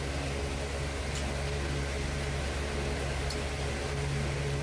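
A steady low mechanical hum with a hiss, and two faint clicks about two seconds apart.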